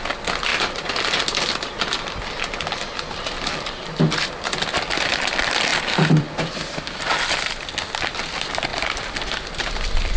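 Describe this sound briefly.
Plastic instant-ramen packets crinkling and rustling as they are handled and the noodle blocks are taken out.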